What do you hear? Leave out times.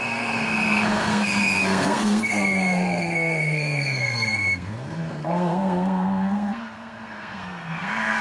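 Rally car engines driven hard, one car after another, each revving up and dropping back through gear changes.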